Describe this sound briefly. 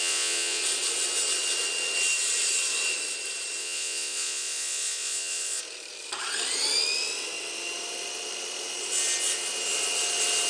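Two circular saws, a 7¼-inch Ryobi and a Porter-Cable, running at the same time and making shallow depth cuts across clamped lumber: a steady motor whine under the hiss of the blades in the wood.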